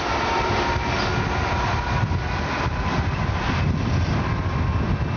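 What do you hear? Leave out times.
Diesel-hauled train heard from an open window of a coach behind the locomotive: a steady roar of engine and wheels on rail, with a whine that slowly rises in pitch as the train gathers speed.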